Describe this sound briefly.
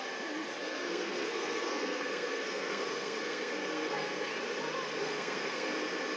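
Steady, loud rushing of blown air from a small electric blower, with a faint motor whine.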